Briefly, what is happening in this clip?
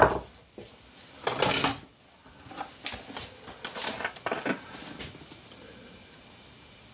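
A kitchen knife scraping chopped mushrooms off a wooden cutting board into a frying pan.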